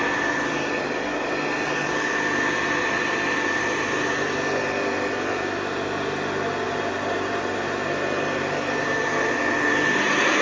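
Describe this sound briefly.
A 1964 Hoover Convertible Model 33 upright vacuum cleaner running steadily while it is pushed over a rug: a constant motor whine with a steady high tone over a rushing hiss.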